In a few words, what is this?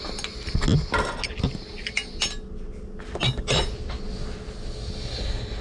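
spoon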